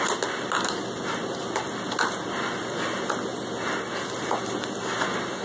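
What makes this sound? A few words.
toy blocks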